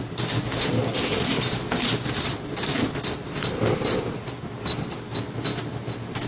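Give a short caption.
A cat scrabbling about a carpeted cat tree as it plays.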